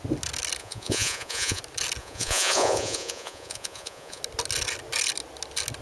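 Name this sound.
pistol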